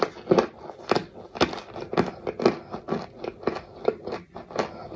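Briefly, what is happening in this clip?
Clumps of cornstarch crunching and crackling as they are bitten and chewed close to the microphone, a dense run of short crisp crunches with a couple of brief lulls.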